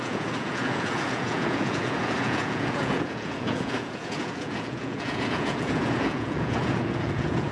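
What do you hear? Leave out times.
Vintage tram running along its tracks, its wheels clicking and clattering over the rails.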